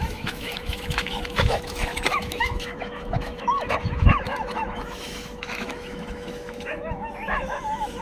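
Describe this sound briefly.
Dogs barking and whining in short calls.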